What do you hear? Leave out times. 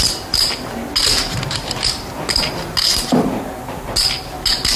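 Poker chips clicking together as they are handled at the table, in irregular runs of sharp, light clicks.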